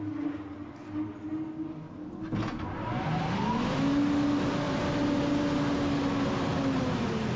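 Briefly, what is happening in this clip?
Opico grain dryer starting up on its belt-driven electric motor.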